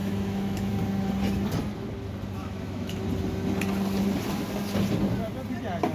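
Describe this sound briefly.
Mercedes-Benz Econic refuse lorry with a Geesink rear-loader body running with a steady hum as its hydraulic lift tips an 1100-litre wheeled bin into the hopper.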